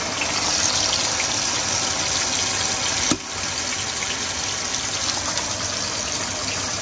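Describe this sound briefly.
Steady rush of running water, like a kitchen tap, with two very brief breaks.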